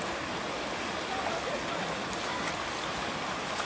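Floodwater rushing steadily.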